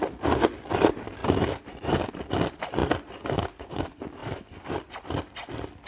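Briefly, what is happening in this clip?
Frosty honeycomb-shaped block of ice being bitten and chewed: steady crackling crunches.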